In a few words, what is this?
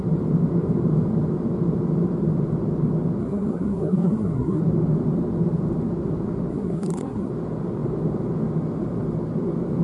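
car interior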